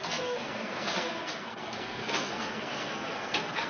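A train running along railway track, with a steady rumble and occasional clanks of wheels and wagons.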